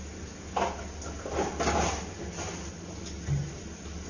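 A few short clinks and scrapes of a metal spoon against a metal cooking pan while stirring dal, the loudest about two seconds in.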